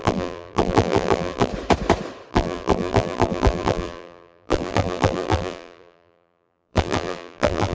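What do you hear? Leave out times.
AR-15-style carbine firing rapid strings of several shots each, every string trailing off in echo.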